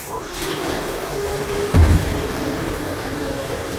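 Water running from a kitchen tap into a plastic electric kettle as it fills, with a single thump about halfway through.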